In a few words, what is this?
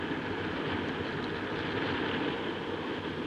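wind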